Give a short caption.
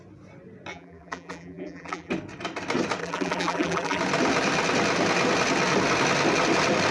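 Sewing machine stitching cloth in runs.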